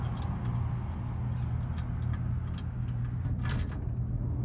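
Small metal clicks and ticks of a bolt and nut being fitted by hand on a steel trailer rack bracket, with a louder rattle of clicks about three and a half seconds in, over a steady low hum.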